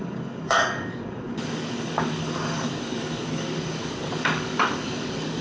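An aluminium baking tray clanks sharply about half a second in and rings briefly. Later come a light knock and then two quick knocks as the tray is handled and set down, over the steady hiss of a commercial bakery oven.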